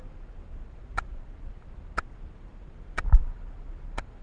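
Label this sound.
ticking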